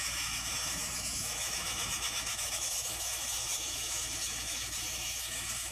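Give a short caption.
High-pressure blast nozzle hissing steadily as it is played over the steel side of a dump truck body, stripping rust and old paint.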